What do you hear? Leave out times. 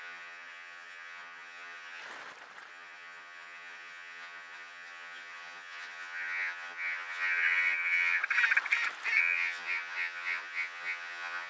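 Duck calls blown by hunters.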